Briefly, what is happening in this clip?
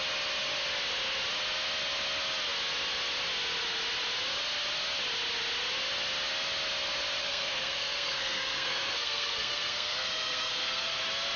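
FPV quadcopter's brushless motors and propellers in flight, heard through its onboard camera: a loud, steady whine in several close pitches that wobble up and down as the throttle changes.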